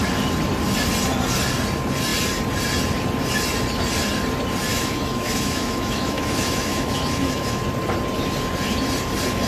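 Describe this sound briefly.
Aquarium air pump and sponge filter running: a steady rumble and hiss with a faint constant whine.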